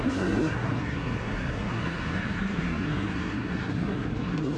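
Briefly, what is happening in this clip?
2018 Yamaha YZ250 single-cylinder two-stroke motocross bike being ridden hard, heard from on board.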